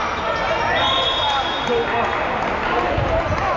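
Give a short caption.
A basketball game in a gym: a basketball bouncing on the court under steady, overlapping voices of players and spectators, with no single clear speaker.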